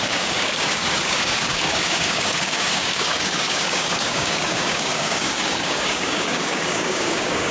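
Small stream spilling down a little cascade: a steady rush of running water.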